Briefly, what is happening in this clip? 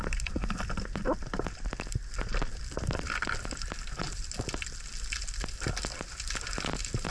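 Underwater reef ambience heard through a waterproof camera housing: irregular sharp clicks and pops over a low muffled rumble.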